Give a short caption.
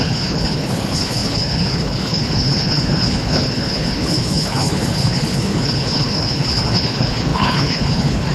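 Crickets chirping at night: a continuous high-pitched trill over a low background hum.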